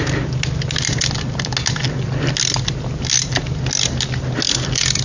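Socket ratchet clicking in short, irregular strokes while backing out the stubborn Torx T30 centre bolt of an AC compressor clutch hub.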